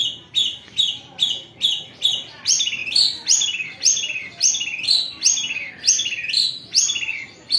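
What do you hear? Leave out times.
Long-tailed shrike (cendet) singing.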